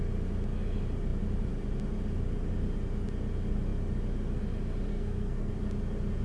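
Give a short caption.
Steady low mechanical hum and rumble with a faint constant tone, unchanging throughout; no distinct knocks or clicks stand out.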